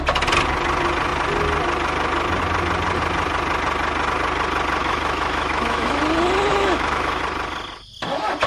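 Tractor engine running steadily with an even low beat. It cuts out briefly about seven and a half seconds in, then runs again.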